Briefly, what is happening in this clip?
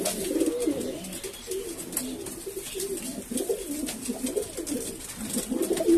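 Domestic pigeons cooing in repeated low bouts in a wooden loft, one bird's calls running into the next.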